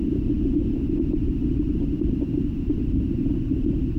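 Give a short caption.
Muffled, steady low rumble of river current heard by a camera submerged underwater, with a few faint ticks.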